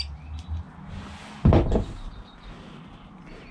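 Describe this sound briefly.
Hands working a silicone hose and its metal clamp with pliers.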